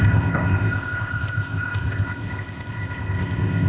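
Railroad grade crossing warning bells ringing steadily at a faint level, over a low rumble.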